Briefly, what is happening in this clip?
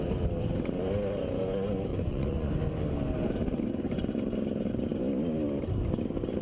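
KTM 200 EXC two-stroke single-cylinder engine running under load, its pitch rising and falling as the rider works the throttle and gears.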